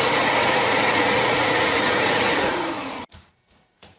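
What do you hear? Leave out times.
Vacuum cleaner motor running steadily.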